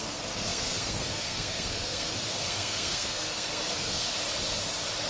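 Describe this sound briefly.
Boeing 757-200 jet engines running at low power as the airliner moves along the runway: a steady jet rumble and hiss.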